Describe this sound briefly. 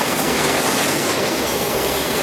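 CSX intermodal freight train's flatcars, loaded with truck trailers, rolling past at speed.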